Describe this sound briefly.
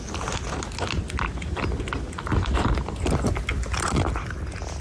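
A cat chewing dry kibble from a plastic bowl.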